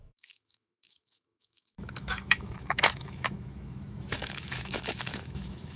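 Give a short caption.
Close-up crafting sounds.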